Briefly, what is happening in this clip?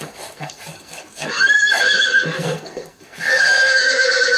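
A horse whinnying again and again.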